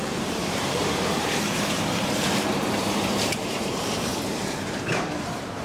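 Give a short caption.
Steady urban traffic noise with a low hum.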